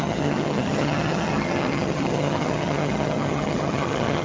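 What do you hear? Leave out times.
JR West electric commuter trains running at the station: a loud, steady rolling rumble of wheels on rail.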